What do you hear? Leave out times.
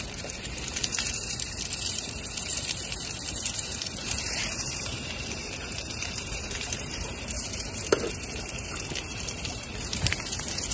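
Steady rushing of a flowing river.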